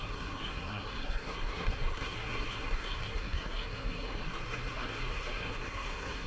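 Boat engine running steadily with a low drone, under a steady higher hum.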